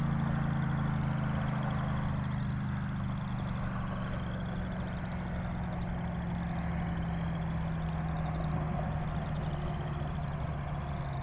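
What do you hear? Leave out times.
Ford F-150 pickup driving past.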